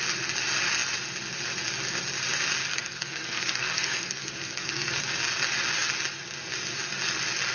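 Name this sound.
welding arc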